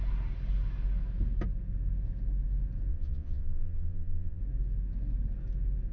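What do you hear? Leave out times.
Low, steady rumble of a Land Rover heard from inside the cabin.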